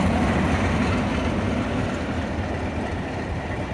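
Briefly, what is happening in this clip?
Passenger train rumbling past close by, the diesel locomotive on its rear going by early on.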